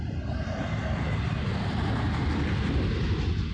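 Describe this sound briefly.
Freight train's multilevel autorack cars rolling past: a loud, steady rumble of steel wheels on rail.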